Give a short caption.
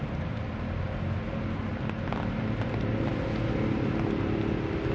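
Steady low rumble of a motor vehicle's engine in the background.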